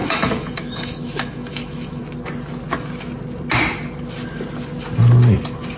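Scattered clicks and taps of hand tools and metal parts being handled while fitting fuel injectors and a fuel rail, with one sharp click just before the middle and two brief low hums later on.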